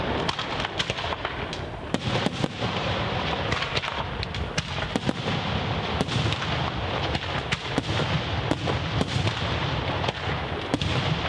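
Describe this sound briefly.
Daytime aerial fireworks.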